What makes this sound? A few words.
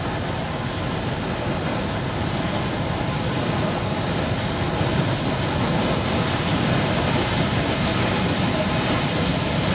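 train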